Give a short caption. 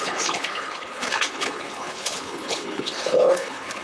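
Water dripping from a large fish in a cormorant's beak onto a wet plastic bucket lid: scattered drips and small splashes.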